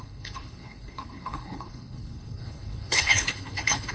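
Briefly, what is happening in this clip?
Small metal hardware (bolts, nuts and washers) clinking and knocking against a wooden block as it is handled: scattered light clicks in several short clusters, over a steady low hum.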